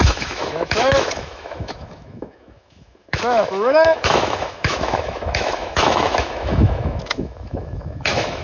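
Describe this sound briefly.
Shotgun fired at clay targets in pairs.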